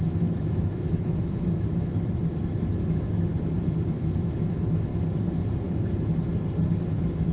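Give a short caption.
Boeing 777-200ER's GE90 turbofan engines at climb power, heard inside the cabin next to the engine: a steady, unbroken rumble with a steady drone of engine tones over it.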